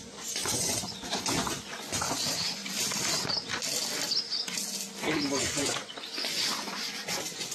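Polythene greenhouse sheet rustling as it is handled, with scattered small clicks. A voice is heard briefly about five seconds in.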